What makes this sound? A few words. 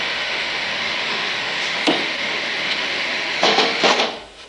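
television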